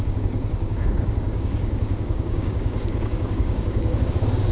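Yamaha FZ motorcycle's single-cylinder engine running at a low, steady road speed on a rough gravel hill road, under a constant low rumble of road and wind.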